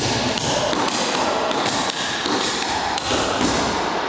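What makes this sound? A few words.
clogging taps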